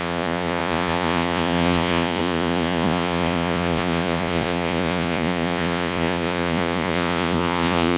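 Model freight train rolling close past on the layout track: a steady whir and rumble from the small electric locomotive's motor and the wagon wheels on the rails, rising a little about one and a half seconds in.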